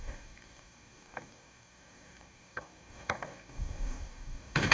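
Wooden spoon stirring chicken pieces in a cream sauce in a large sauté pan: a few scattered light knocks and scrapes of the spoon against the pan. A louder noise starts just before the end.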